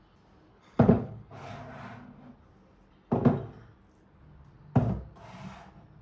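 Kitchen things being set down on a hard surface and slid into place, three times about two seconds apart: each a sharp knock followed by a short rubbing scrape.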